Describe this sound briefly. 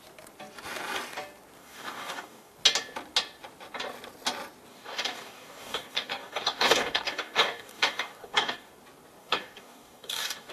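Socket ratchet clicking in short runs of strokes as the nut on the lower A/C line fitting at the condenser is snugged down.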